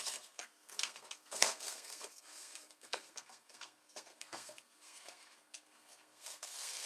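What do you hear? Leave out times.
Sharp knife cutting through corrugated cardboard: scattered scratchy strokes and clicks.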